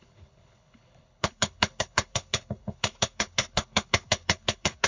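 Rapid tapping on the bottom of an upturned metal cake pan, about six sharp strikes a second in two runs with a short pause between, knocking a baked loaf loose so it drops out of the pan.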